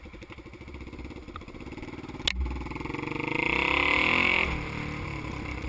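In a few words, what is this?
dirt bike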